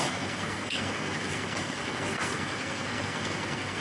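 Cookware on a gas stovetop knocking and clinking: a sharp knock at the start, a clink about a second in and another a little past halfway, over a steady hiss.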